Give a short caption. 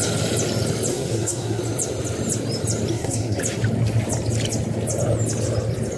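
Outdoor ambience.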